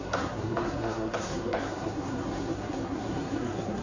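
Chalk scratching on a chalkboard as a word is written, in about four short strokes in the first two seconds, over a steady low hum.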